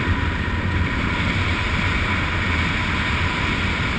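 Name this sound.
wind noise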